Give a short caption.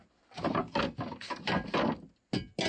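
Thin wooden boards and offcuts clattering and scraping as they are rummaged through and shifted by hand on a plank floor: irregular knocks and clicks.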